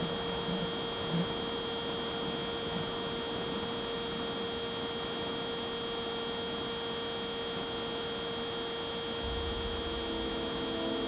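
RC plane's electric motor giving a steady whine over a constant rush of airflow noise at cruise, picked up by the onboard camera; a low rumble and more tones join in near the end.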